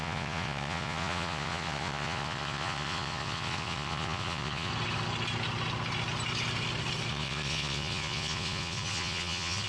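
Tractor engine running steadily as it pulls a White 6180 corn planter past, with rattling and clanking from the planter's row units working over stony ground. The sound eases slightly near the end as the rig moves away.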